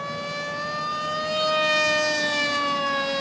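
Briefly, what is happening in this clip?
Tuffwing 32 flying wing's 2200kv brushless electric motor and 6x5 propeller whining in flight overhead.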